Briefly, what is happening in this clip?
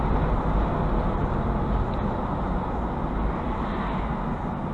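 Road and engine noise inside a vehicle slowing to a stop, fading as it slows.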